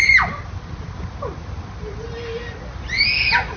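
Two short, high-pitched squealing calls, one at the start and one about two and a half seconds in, each rising briefly and then sliding down in pitch.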